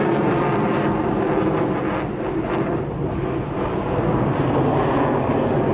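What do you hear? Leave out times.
Hornet fighter jet's engines running loud and continuous through a display pass, the pitch shifting as it manoeuvres.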